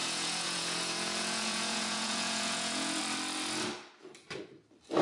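Cordless drill motor running steadily at one speed as it drives a screw into the plywood subfloor, stopping about four seconds in, followed by a couple of faint clicks.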